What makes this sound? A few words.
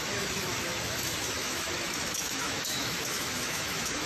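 rain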